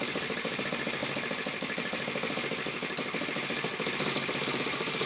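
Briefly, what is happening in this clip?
Freshly rebuilt Yamada FZ 53 four-stroke model aircraft engine running steadily with its propeller turning.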